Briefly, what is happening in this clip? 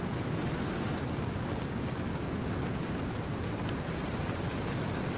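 Steady rain and wind: one continuous, even noise, heaviest in the low range, with no single drops, thunder claps or breaks standing out.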